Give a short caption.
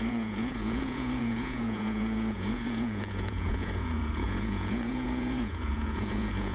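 Pit bike engine at full race pace, picked up close by a handlebar-mounted camera: it revs up and falls off again and again with the throttle and gear changes.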